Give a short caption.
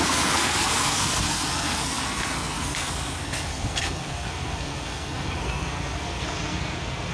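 Road traffic on a wet road: a steady low rumble.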